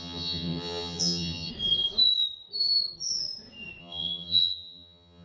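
Caged caboclinho, a small Sporophila seedeater, singing a phrase of about eight clear, high whistled notes, some held level and some sliding down, starting about a second in and lasting some three and a half seconds.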